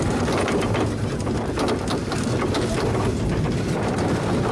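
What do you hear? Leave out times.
A Vekoma mine train coaster rolls along its track with a loud, steady rumble.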